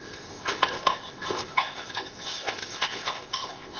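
Sheet-metal part being handled at a manual press brake: a string of irregular light clicks and knocks of metal on metal, with crinkling of a plastic sheet.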